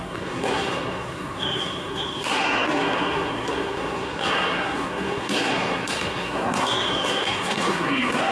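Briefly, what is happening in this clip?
Badminton doubles rally: a quick run of sharp racket strikes on the shuttlecock.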